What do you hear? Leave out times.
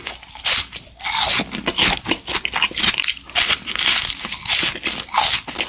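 Close-miked biting and chewing of crispy fried beef large intestine (daechang): a steady run of loud, crackly crunches, broken by two short pauses.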